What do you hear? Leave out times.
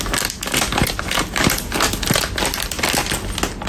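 A plastic packet of bakwan flour crinkling as it is handled and tipped over a bowl, with dense, irregular crackles throughout.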